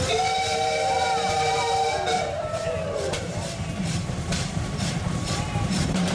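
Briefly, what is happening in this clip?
Veteran Cadillac's engine running steadily as the car drives along, heard from on board, its tone changing abruptly at several cuts between clips.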